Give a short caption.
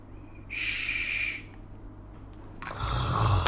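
Snoring.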